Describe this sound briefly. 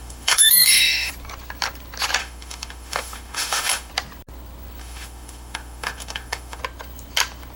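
Plastic parts of a small transforming robot car toy clicking and snapping as they are folded and pressed into place: irregular sharp clicks.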